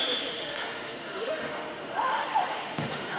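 A volleyball thumping twice in a gym: a light hit about half a second in and a heavier one about two and a half seconds in, amid shouts from players and spectators.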